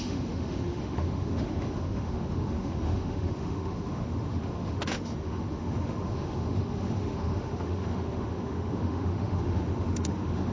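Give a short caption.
Car driving over a rough dirt and gravel road, heard from inside the cabin: steady engine and tyre rumble, with a few sharp clicks or knocks.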